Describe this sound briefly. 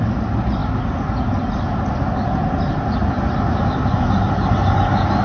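Street traffic passing through an intersection.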